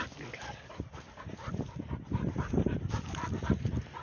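Spaniel panting rapidly close to the microphone, out of breath after a long retrieve, with low wind rumble on the microphone.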